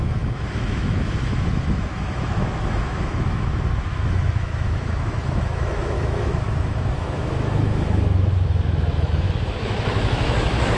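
Steady engine and road noise from a vehicle driving along a town street, with wind buffeting the microphone. The rushing noise grows louder about nine and a half seconds in.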